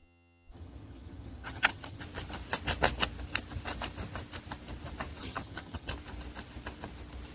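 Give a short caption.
Guinea pig chewing fresh vegetables.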